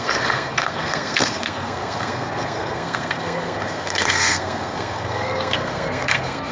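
Light metal clicks and taps as hydraulic roller lifters are pulled out of the lifter bores of a GM 3800 V6 block, with a short scrape about four seconds in.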